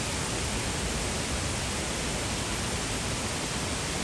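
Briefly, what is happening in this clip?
Steady, full rush of the Passaic River's whitewater churning through the rock gorge below Paterson Great Falls.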